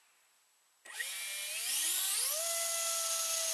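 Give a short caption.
A 70 mm ten-blade Cyclone electric ducted fan on a 6S pack spooling up for a hand launch.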